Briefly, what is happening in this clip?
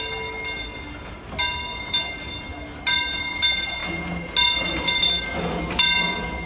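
Steam locomotive Fred Gurley #3, an 1894 Baldwin Forney, ringing its bell as it rolls into the station over the low rumble of the train.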